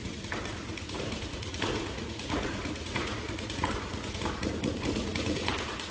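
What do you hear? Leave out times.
Free-improvised percussion: irregular sharp taps, clicks and ringing pings on small percussion.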